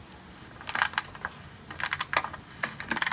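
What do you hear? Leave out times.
Hand ratchet clicking in short runs of quick clicks, again and again, as the transmission oil pan bolts are run down.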